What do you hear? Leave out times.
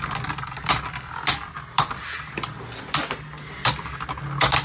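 Beyblade Burst tops (Wyvron W2 against Odax O2) spinning in a plastic stadium.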